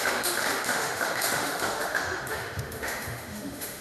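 Table tennis rally: the plastic ball clicking off bats and table about three times a second, ending about three seconds in.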